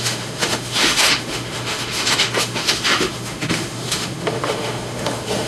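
Paper banknotes being counted by hand, bills peeled off a stack and laid down one by one on a stone countertop: short, irregular paper rustles and snaps, the loudest pair about a second in.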